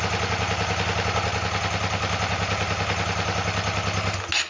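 Hyosung GT650S V-twin engine idling with a steady, even pulse, running on its rear cylinder only: the front cylinder is dead, which the owner puts down to carburettors that need cleaning after two years in the garage. The sound cuts off about four and a half seconds in.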